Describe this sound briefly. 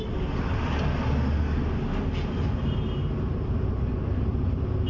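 Town traffic heard from a moving vehicle: a steady engine and road rumble.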